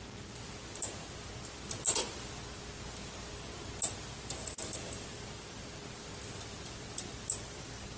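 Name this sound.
knitting machine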